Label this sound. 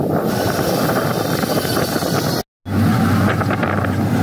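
boat engine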